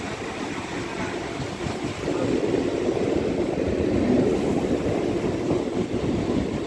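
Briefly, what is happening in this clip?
Suburban electric multiple-unit train running, heard from inside a moving coach at an open window or door: a steady rush of wheels on rail and passing air.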